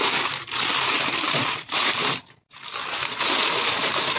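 Thin clear plastic bag crinkling in uneven bursts as it is handled and a plush toy is pulled out of it, with a short pause about two and a half seconds in.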